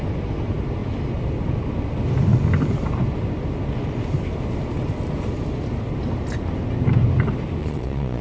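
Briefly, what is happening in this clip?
Storm wind and surf heard from inside a parked car: a steady low rumble.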